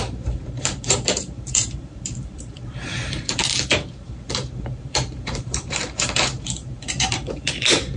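Irregular small clicks and taps of a circuit board, a screwdriver and tiny machine screws being handled on a wooden desk, with one sharper click about 7.5 seconds in as a screw is set down.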